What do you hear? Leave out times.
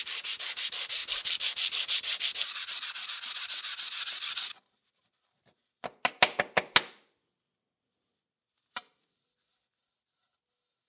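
Abrasive pad and sanding block rubbed rapidly back and forth by hand along a steel ruler blade, polishing it: a hissing scrape in quick strokes.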